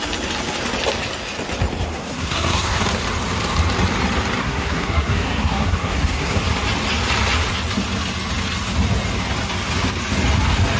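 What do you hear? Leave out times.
American Flyer S gauge model trains running on the layout: a steady motor hum and wheel noise on the track.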